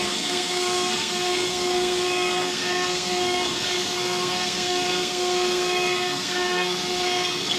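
Fidia GTF/R gantry milling machine with an M5E head rough-milling a large metal cylinder: a steady cutting whine of several held tones over a constant hiss of cutting and coolant spray.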